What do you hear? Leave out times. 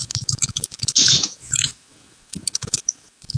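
Typing on a computer keyboard.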